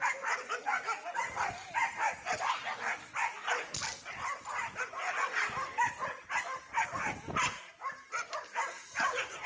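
A dog barking rapidly and without pause at a decoy during protection (bite) training, its barks coming several a second.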